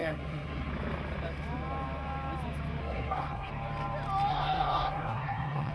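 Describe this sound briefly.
Engines running, with distant voices calling.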